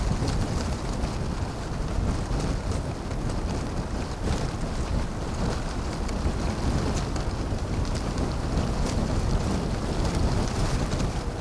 In an underground cement mine, wind is naturally blowing hardly in a chimney.
La Tronche, France, 28 March 2017